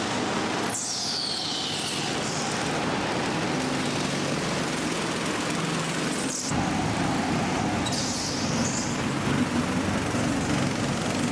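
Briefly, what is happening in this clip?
Go-kart engines running and revving as the karts race, with repeated high squeals from the tyres sliding through corners on a polished floor. The engine sound changes abruptly several times.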